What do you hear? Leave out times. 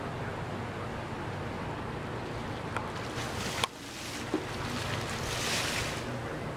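Steady low hum of waterfront ambience.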